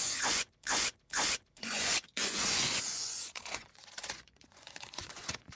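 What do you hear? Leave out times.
Protective tape and plastic film being peeled off car interior trim.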